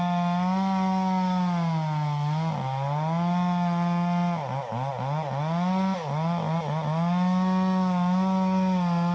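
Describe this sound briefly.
Two-stroke chainsaw running at high revs, its pitch sagging and recovering again and again as the chain bites into wood.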